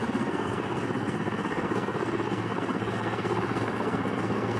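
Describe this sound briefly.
Mil Mi-171Sh helicopter's twin turboshaft engines and main rotor running loud and steady on the ground.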